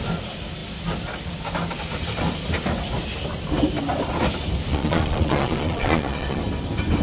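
Robert Stephenson & Hawthorn 0-4-0 saddle tank steam locomotive moving slowly past. Steam hisses from low down around its cylinders, over the clank and knock of its wheels and rods on the rails. The sound grows louder from about halfway as the engine and its brake van come close.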